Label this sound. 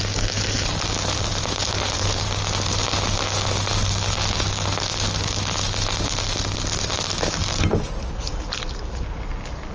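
wood fire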